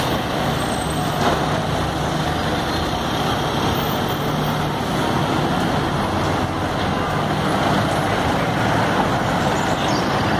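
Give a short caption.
Steady street traffic: cars and other motor vehicles driving past, a continuous mix of engine and tyre noise.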